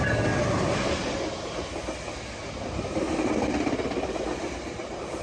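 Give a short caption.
Siemens SC-44 Charger diesel-electric locomotive passing close by.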